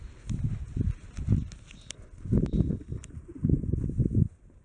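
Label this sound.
horse hooves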